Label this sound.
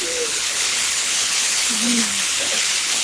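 sizzling food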